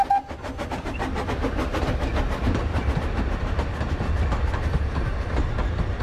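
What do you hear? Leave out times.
New-build narrow-gauge steam locomotive Corris Railway No 10, a Falcon-type saddle tank, working a passenger train: its exhaust beats and running gear grow louder as it approaches and passes.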